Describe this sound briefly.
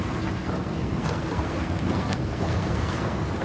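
Small waves lapping and splashing irregularly on a sandy lakeshore, over wind and a steady low hum.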